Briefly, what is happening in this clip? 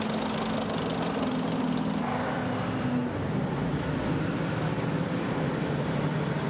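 WWII-era tracked light tank driving past at close range, its engine running steadily under the clatter of its tracks.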